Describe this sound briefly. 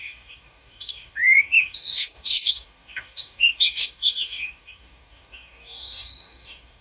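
Oriental magpie-robin singing.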